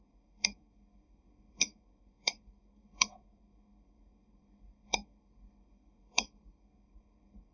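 Computer mouse clicking, six short sharp clicks at uneven intervals, with a faint steady hum underneath.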